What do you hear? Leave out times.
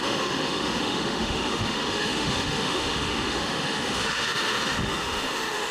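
Eurocopter EC135 T2+ helicopter running on the ground with its rotor turning: a steady turbine whine over rotor and engine noise.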